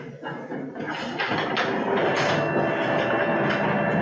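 Office photocopier starting suddenly and running a copy: steady mechanical running with a series of clicks.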